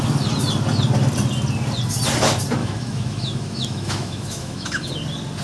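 Budgerigars chattering in many quick, short chirps, some rising and some falling in pitch, over a low steady hum.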